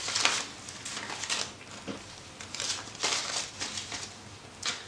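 Paper banknotes rustling and crinkling as they are flipped through and handled, in irregular short rustles with the strongest ones near the start, about three seconds in and near the end.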